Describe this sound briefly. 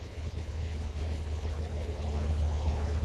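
Steady low rumble and hiss of outdoor background noise, with a faint steady hum.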